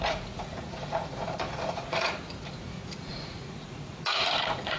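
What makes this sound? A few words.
metal clinking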